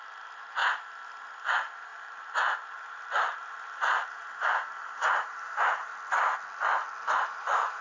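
Steam-exhaust chuffs from a Märklin H0 model steam locomotive's sound decoder as it pulls away with its train, the beats quickening from a little under one a second to about two a second.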